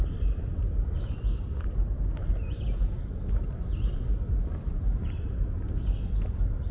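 Songbirds chirping in the woods, short calls every second or so, over a constant low rumble.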